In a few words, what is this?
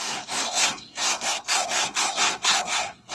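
hand saw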